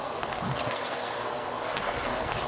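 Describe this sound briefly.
Bissell vacuum running with its hose nozzle on shag carpet.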